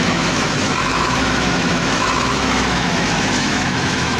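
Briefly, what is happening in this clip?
Powertrac Euro 55 tractor's diesel engine running steadily while the foot accelerator is pressed and released.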